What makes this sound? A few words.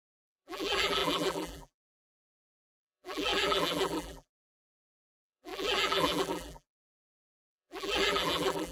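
horse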